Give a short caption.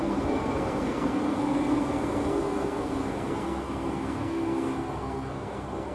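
London Northwestern Railway Class 350 Desiro electric multiple unit running past on the near track: steady wheel-on-rail noise with a low hum of motor tones.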